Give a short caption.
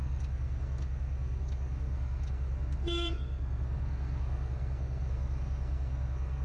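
Tadano crane's diesel engine running at a steady hum, heard from inside the operator's cab, with a faint regular ticking throughout.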